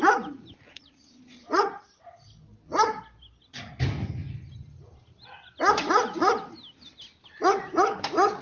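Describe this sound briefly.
Dog barking in quick runs of four or five barks.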